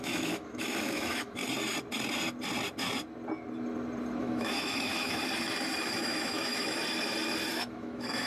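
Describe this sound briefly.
Wood lathe turning a wooden cylinder while a hand-held turning chisel cuts along it: a continuous scraping rasp over a steady hum, broken many times by brief gaps as the cut stops and starts.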